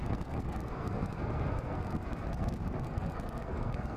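Yamaha Majesty maxi scooter riding at a steady road speed: a steady drone of engine and road noise, with wind rushing over the microphone.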